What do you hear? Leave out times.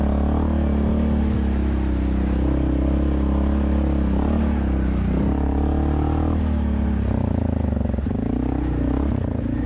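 Suzuki King Quad ATV engine running under the rider's throttle, its pitch rising and falling again and again as it speeds up and slows down.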